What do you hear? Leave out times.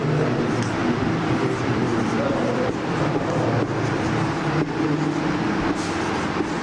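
A loud, steady engine- or motor-like drone.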